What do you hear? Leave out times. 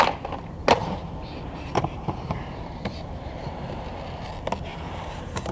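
Skateboard rolling on concrete.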